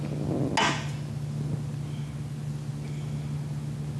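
A steady low hum with a single sharp knock just under a second in.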